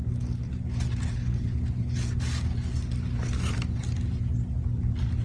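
Crumpled brown packing paper and a cardboard box rustling and crinkling in several short bursts as a bobcat shifts about inside, over a steady low hum.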